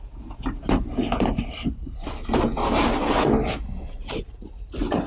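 Unboxing handling noise: a few knocks and the rustle of a bag and packaging as a Blu-ray player in its black shopping bag is lifted out of its box. Two knocks about a second in, a longer rustle around three seconds in ending in a sharp thump, and another knock near the end.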